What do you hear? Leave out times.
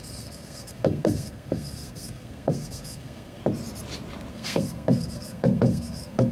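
Pen stylus tapping and sliding on the glass of an interactive display board while writing.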